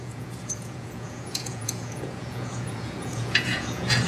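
A few faint, sharp metal clicks from a wrench and screwdriver working the rocker-arm adjusting nuts on a small overhead-valve engine while the valve lash is being set, over a low steady hum.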